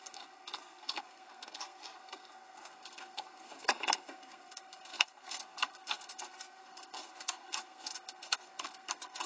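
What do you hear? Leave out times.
A 1¼-inch spade bit turned by hand with a Leatherman Skeletool CX multitool, boring into a wooden board: a rapid, uneven run of clicks and scrapes as the bit cuts and the hex shank works in the driver. A steady faint high hum runs underneath.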